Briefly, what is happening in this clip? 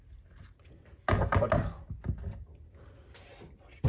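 Kitchen knife chopping green onions, in runs of quick strokes broken by short pauses.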